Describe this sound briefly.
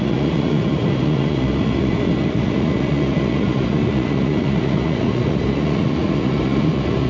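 Boeing 747-400 jet engines heard from inside the cabin beside the wing, a loud steady drone with a thin high whine over it, as the jet rolls along the ground for take-off.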